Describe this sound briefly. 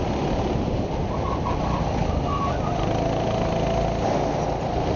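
Racing kart engine running hard on a lap.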